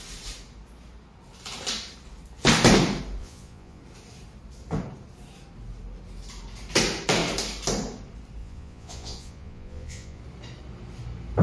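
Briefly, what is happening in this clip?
A cardboard shipping box being opened and handled: a series of separate rips, scrapes and thumps.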